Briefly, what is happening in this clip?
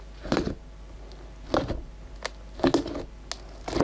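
Glossy glitter slime being worked on a glass plate: faint sticky clicks and pops while it is stirred and scraped with a clear plastic tool.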